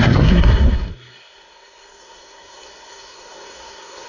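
Rushing noise of wind and water on the microphone of a canoe being paddled, cutting off abruptly about a second in. After that comes only a faint, steady hiss of a calm river.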